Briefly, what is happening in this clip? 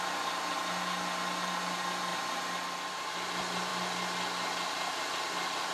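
Optimum MB4 mill-drill spindle turning a 40 mm shell mill at 300 RPM, milling across an aluminium casting. A loud, steady running noise with several steady whining tones.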